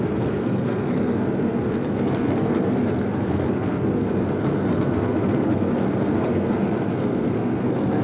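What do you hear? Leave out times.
A fireworks barrage: many shells and cascades going off at once, a continuous dense crackling and banging that blends into one steady noise.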